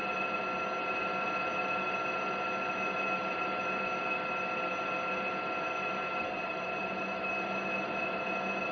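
Metal lathe running under power, turning a small step on a metal workpiece. It gives a steady whine made of several constant tones over an even machine noise, unchanging throughout.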